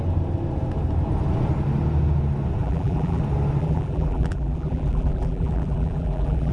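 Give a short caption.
Bus engine running, heard from inside the moving bus: a low drone that strengthens and eases as the bus accelerates and slows, with scattered short rattles from the cabin.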